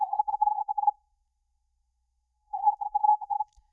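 High-speed Morse code word sent twice as a clean sine-wave tone from the QRQ training app, regenerated through the sineCW plugin at about 53 words per minute. There are two rapid bursts of dits and dahs at a single pitch, each just under a second long, about a second and a half apart: the current word being repeated on the F6 key.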